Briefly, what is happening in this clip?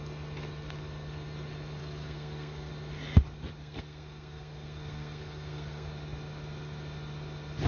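Steady low machine hum from the running homemade heat-pump water-heater system.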